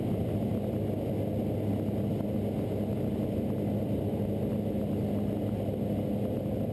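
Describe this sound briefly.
Robin DR400 light aircraft's piston engine and propeller running in flight, a loud steady drone heard inside the cockpit.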